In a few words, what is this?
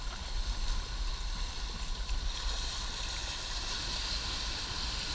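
river water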